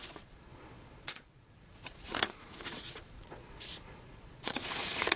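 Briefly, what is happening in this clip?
Crumpled paper packing stuffing rustled and crinkled by hand, in irregular short bursts.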